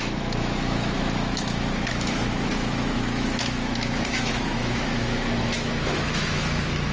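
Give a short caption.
Supermarket ambience: a steady low machinery hum with scattered light clicks and small rattles.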